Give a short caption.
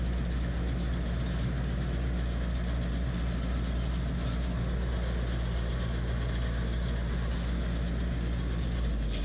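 Farm tractor's diesel engine running steadily under load, heard from inside the cab, as it pulls and drives a SIPMA PS 1312 hay baler.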